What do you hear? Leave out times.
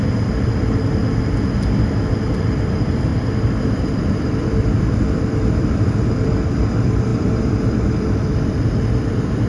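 Airliner's jet engines idling, heard inside the passenger cabin as a steady hum with a faint high whine, while the plane holds short of the runway before take-off.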